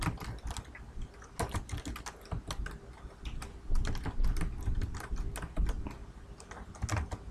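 Typing on a computer keyboard: a quick, irregular run of key clicks with short pauses, as words and a number are entered into form fields.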